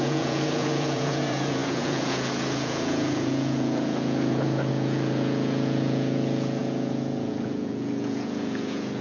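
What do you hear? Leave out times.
Jet boat running fast past the shore.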